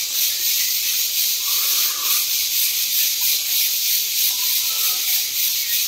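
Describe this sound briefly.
Insect chorus in the surrounding forest: a steady high-pitched hiss with a quick, even pulse.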